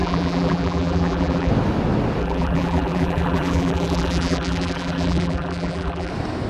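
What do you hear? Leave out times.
Jet engines of a KLM Boeing 777 on final approach passing close by: a loud, steady engine noise with a high fan whine.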